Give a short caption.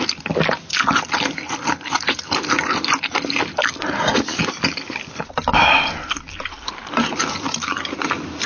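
Close-miked eating sounds: a person chewing with lip smacks and mouth noises. Later a spoon scoops kimchi jjigae, a liquid stew, from the pot.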